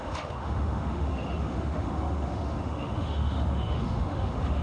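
Outdoor ambience: a low, uneven rumble with faint, short high chirps from small animals scattered through the second half, and a light click shortly after the start.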